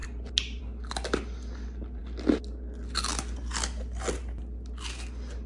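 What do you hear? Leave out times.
Close-up biting, crunching and chewing of a string of foods such as sugar cubes, pretzels, veggie straws and wafer.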